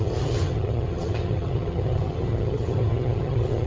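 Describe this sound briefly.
Scattered sharp clicks and knocks from hand work on a wooden-framed wall, about a dozen at uneven intervals.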